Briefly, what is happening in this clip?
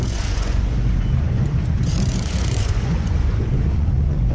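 Wind buffeting the action camera's microphone on a boat at sea.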